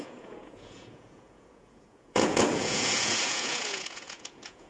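Aerial fireworks going off: two sharp bangs about two and a half seconds in, followed by a hiss that fades over about a second and a half, then a few scattered pops near the end.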